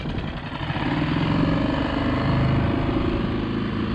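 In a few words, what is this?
outboard motor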